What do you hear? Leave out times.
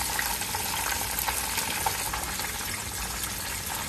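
Chicken pieces deep-frying in hot oil in a cast-iron skillet: a steady sizzle with fine crackling.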